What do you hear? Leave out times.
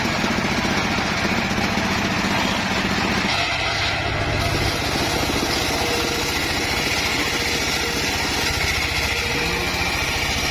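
Homemade engine-driven circular sawmill running steadily, its large blade ripping boards from a mahogany log.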